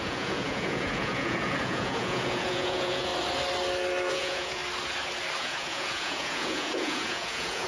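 Lionel O gauge Polar Express high-speed Acela train set running past at speed on the track: a steady rushing of wheels and motors that swells as the train goes by about three and a half seconds in, with a faint held tone under it.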